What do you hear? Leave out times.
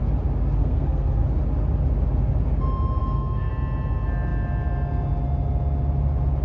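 Scania L94UA articulated bus's 9-litre five-cylinder engine running under way, a steady low rumble with road noise heard from inside the passenger cabin.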